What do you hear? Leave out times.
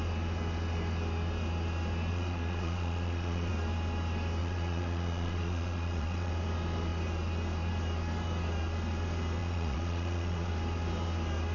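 Engine of a sidewalk snow-plowing machine running steadily as it pushes snow, a low even drone heard from inside its cab.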